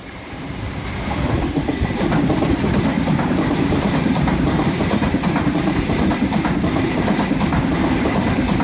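Sydney Trains double-deck electric passenger train running past at close range, its wheels clicking rhythmically over the rail joints. The rumble builds over the first second and a half, then holds steady and loud.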